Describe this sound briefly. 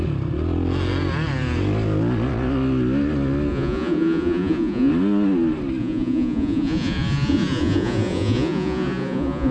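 Two-stroke motocross bike engine being ridden hard, its pitch rising and falling over and over as the throttle is worked and gears are changed.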